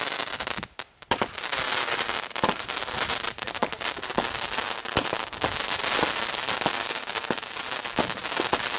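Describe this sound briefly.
Fireworks going off.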